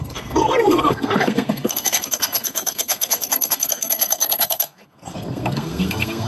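A hand ratchet wrench clicking rapidly on a bolt, about ten clicks a second for some three seconds with a metallic ring, then cutting off abruptly.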